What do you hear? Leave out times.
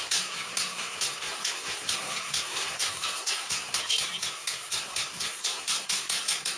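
Single-cylinder Lister D petrol engine on a 1946 Parker cement mixer running after its rebuild, firing as a steady rapid beat of exhaust knocks.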